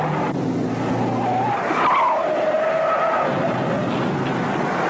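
Car being driven fast through bends, engine running and tyres squealing. The wavering squeal starts about one and a half seconds in.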